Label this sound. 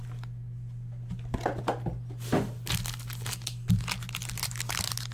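card packs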